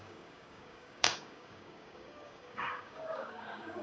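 A single sharp click about a second in, such as a key or mouse click, over quiet room tone, followed by a brief soft rustle and faint murmuring near the end.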